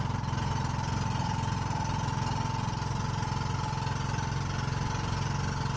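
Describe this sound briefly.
Motorela's single-cylinder motorcycle engine running steadily as the passenger tricycle drives along the road. A thin, steady high whine sits above the engine note for most of the time.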